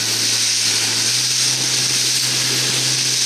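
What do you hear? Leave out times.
Steady hiss of water rushing and spraying past boat hulls moving at speed, with a steady low hum underneath.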